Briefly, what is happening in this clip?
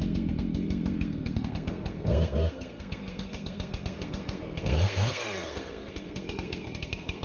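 Husqvarna two-stroke chainsaw running and cutting through logs into firewood rounds. Its engine note dips and recovers again and again as it cuts.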